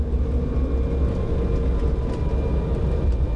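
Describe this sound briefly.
Cabin noise of an Embraer ERJ-195LR jet landing: a loud steady rumble of airflow and engines.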